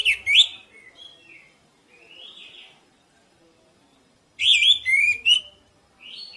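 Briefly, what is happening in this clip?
Male orange-headed thrush singing.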